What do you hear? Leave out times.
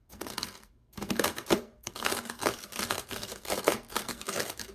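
Ceramic knife blade pressed and scraped through coarse dry beach sand, the grains giving loud, gritty crunches in quick repeated strokes. The crunching comes in dense runs broken by a few short pauses.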